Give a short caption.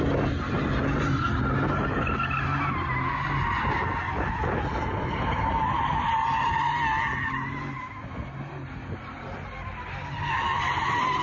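Pickup truck doing donuts: engine revving high while its spinning rear tires squeal on the asphalt.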